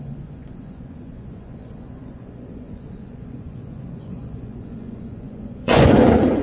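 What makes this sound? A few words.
gunshot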